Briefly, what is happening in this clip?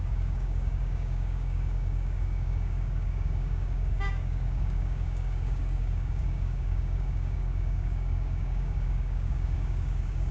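Double-decker bus running through traffic, heard from inside: a steady low rumble of engine and road noise that holds level throughout.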